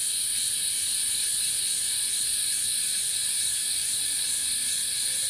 油茶園, 魚池鄉五城村 - Underbrush
Insect sounds, Underbrush, Cicada sounds
Zoom H2n MS+XY